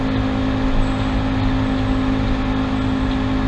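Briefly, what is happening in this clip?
Yamaha Cygnus scooter's single-cylinder engine running at a steady cruise with road and wind noise, riding through a road tunnel. The engine note holds an even pitch throughout.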